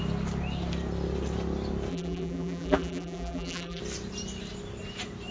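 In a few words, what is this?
bird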